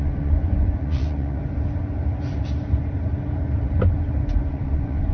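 Cabin sound of a Tesla Model 3, an electric car, creeping slowly at an intersection: a low steady rumble with a faint steady hum and no engine note. A single short click about four seconds in.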